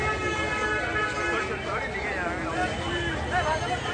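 A horn sounds one steady toot lasting about a second and a half near the start, over the chatter of a dense street crowd, with a short rising-and-falling tone a little later.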